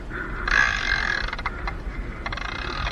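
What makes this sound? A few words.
cable lasher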